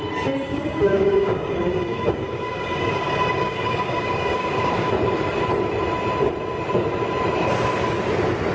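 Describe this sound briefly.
New York City Subway R142A train pulling out of the station.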